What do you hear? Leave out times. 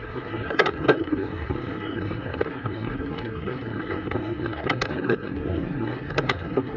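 Giant Trance mountain bike rolling down a dirt and rocky trail: a steady rumble and rattle of tyres and bike over the ground.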